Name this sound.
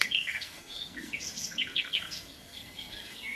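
birds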